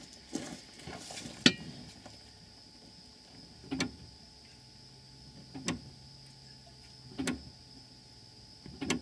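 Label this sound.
brake pedal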